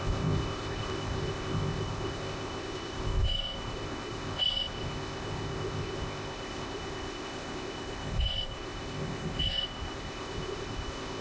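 Haas VF2 SS CNC vertical mill running an automatic corner-probing cycle with a steady machine hum. Four short high beeps come in two pairs, each pair opening with a low thump, about three and a half and eight and a half seconds in, as the spindle probe touches off the block's two sides.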